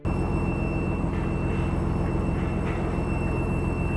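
Fishing boat's inboard diesel engine running with a loud, steady drone, heard inside the wheelhouse. After a brief dropout about a quarter-second in, a thin, steady high whine sits over it.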